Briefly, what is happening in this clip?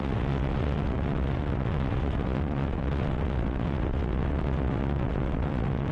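Kawasaki KX250F four-stroke single-cylinder motocross engine running hard around the track, its pitch rising and falling with the throttle, heard from an onboard camera. The recording is loud and saturated, mixed with wind buffeting the microphone.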